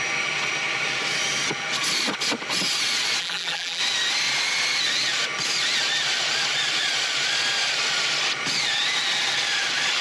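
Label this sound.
hole saw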